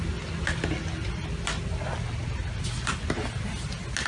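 Cooking at a wood-fired clay stove while a steel pot of soup is stirred with a ladle: a few sharp, irregular clicks, with a quick cluster near the end, over a low steady rumble.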